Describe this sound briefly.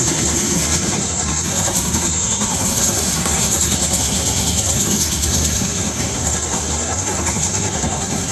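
Recorded helicopter engine and rotor noise, a loud, steady drone, played through the speakers of an immersive Vietnam War exhibit built around a Bell UH-1 Iroquois (Huey).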